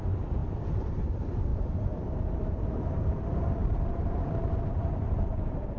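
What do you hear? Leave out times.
Honda Grom (MSX125) 125 cc single-cylinder motorcycle ridden on knobby block tyres, picked up by a low-mounted camera. Heavy wind and road rumble lies under a faint engine note that rises and falls several times as the speed changes.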